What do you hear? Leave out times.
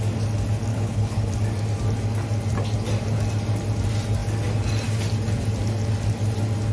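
Steady running water, as from a tap into a sink, over a steady low hum, with a few faint knocks.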